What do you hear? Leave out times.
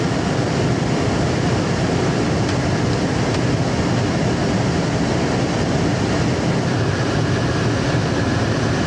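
Steady in-flight noise of a jet aircraft heard from inside: an even rush of airflow and engine drone.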